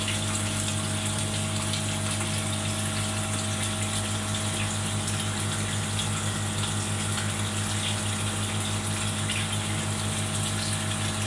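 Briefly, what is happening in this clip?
Aquarium air stone bubbling steadily, a continuous fizzing hiss with faint scattered pops, over the steady low hum of the air pump feeding it.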